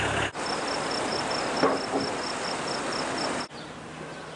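An insect chirping outdoors: one high, even chirp repeated about four times a second over steady hiss. It begins about half a second in, after a steady engine hum cuts off, and the chirping cuts off abruptly about three and a half seconds in, leaving quieter hiss.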